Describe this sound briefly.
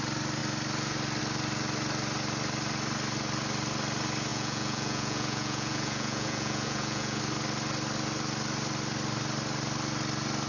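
Small engine-driven rice milling machine running steadily under load, a constant engine drone with a hiss of milled rice pouring out.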